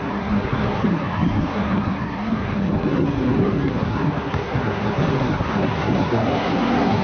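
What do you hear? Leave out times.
Road traffic: a city bus and passing vehicles running at a roadside bus stop.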